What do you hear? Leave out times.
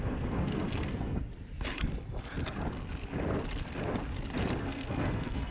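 Wind buffeting the bike-mounted camera's microphone over the rumble of mountain bike tyres rolling fast on a dirt and gravel trail.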